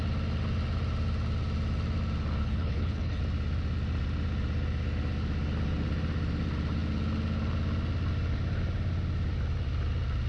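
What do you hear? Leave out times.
Bagger motorcycle cruising at a steady speed: a steady low engine drone mixed with rushing wind and road noise.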